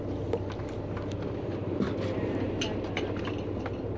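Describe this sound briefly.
Boat engine running with a steady low hum.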